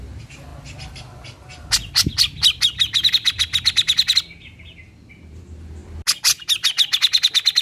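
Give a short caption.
Grey-cheeked bulbul (cucak jenggot) calling.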